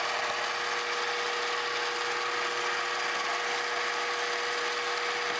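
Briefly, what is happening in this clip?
Light metallic clicks and clatter as a 3/8-inch drill bit is fitted in the lathe's tailstock drill chuck.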